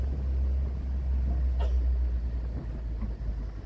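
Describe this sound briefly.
Tourist road train rolling along a street, a steady low rumble of engine and running gear with a couple of light knocks.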